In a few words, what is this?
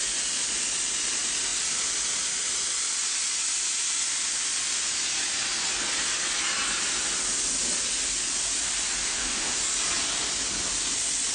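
steam locomotive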